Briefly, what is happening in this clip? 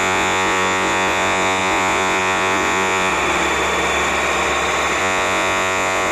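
Case 1107 EX single-drum road roller's diesel engine running steadily under load as the compactor drives over loose soil, heard up close.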